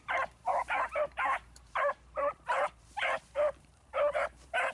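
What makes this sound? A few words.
beagle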